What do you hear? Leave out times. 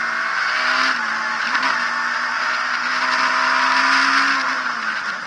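Abarth Punto S2000 rally car's 2.0-litre four-cylinder engine heard from inside the cockpit at full racing pace. The revs rise and drop again and again through gear changes and braking. Short sharp knocks and clatter cut in at intervals.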